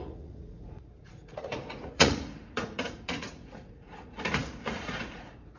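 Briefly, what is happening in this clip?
Dry seasoning shaken from a small plastic shaker onto a salmon fillet, a quick rattle of granules in repeated bursts.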